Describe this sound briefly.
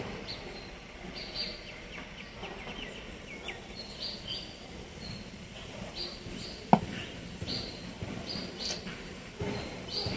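Small birds chirping over and over in short high notes, with a steady background hum of ambient noise.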